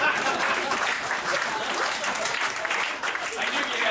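Audience applauding in a small theatre, dense and steady clapping, with voices mixed in.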